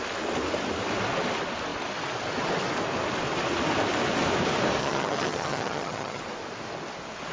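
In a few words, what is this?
ocean waves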